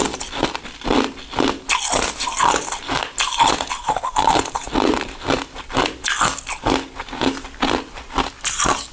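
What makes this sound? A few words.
ice chewing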